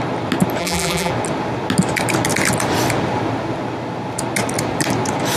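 Keystrokes on a computer keyboard, sharp separate clicks in short irregular bursts with pauses between them.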